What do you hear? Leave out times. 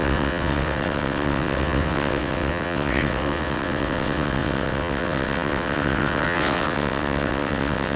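A 150cc GY6 Chinese scooter's single-cylinder four-stroke engine running at a steady cruise, heard under wind noise on the camera microphone while riding.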